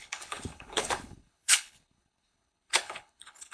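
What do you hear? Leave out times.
A kitten scrambling on a cat tower, its claws scratching and catching on sisal rope and a cardboard scratcher in short, irregular scrapes and taps.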